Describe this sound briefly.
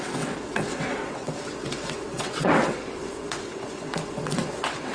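Silicone spatula folding batter in a glass mixing bowl: scraping and light taps against the glass.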